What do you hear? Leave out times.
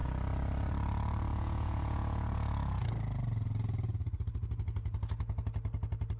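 ATV engine held at high revs under full throttle.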